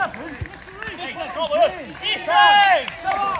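Men shouting on a football pitch: several drawn-out, rising-and-falling calls overlap, loudest near the start and about two and a half seconds in. A sharp knock comes right at the start.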